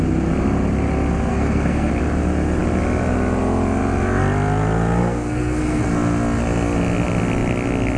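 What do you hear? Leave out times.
Ducati Monster 821's L-twin engine running hard at road speed. Its pitch climbs through the revs and drops back at each gear change, several times, over a steady rush of wind.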